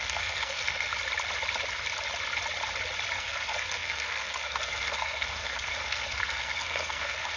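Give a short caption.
Small waterfall: thin streams of water trickling and splashing down stone ledges in a steady, even rush that is mostly high and bright, with almost no low rumble.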